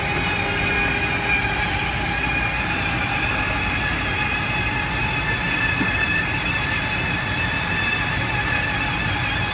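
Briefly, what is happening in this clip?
The motor of a Winnebago Vista 35B motorhome's slide-out room running as the room extends, a steady whine with several pitches at once.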